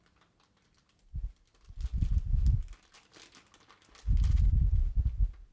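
Small clear plastic bag crinkling and rustling as it is opened and connectors are taken out of it, in three bursts, the loudest near the end, each with a heavy low rumble of handling.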